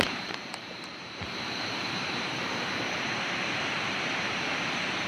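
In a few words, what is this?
river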